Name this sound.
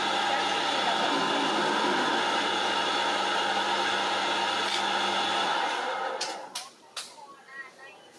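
motor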